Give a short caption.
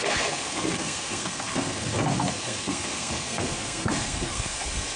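Steady watery hiss with scattered light knocks and clicks.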